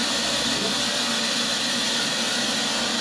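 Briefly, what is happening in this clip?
Hand-held hair dryer blowing.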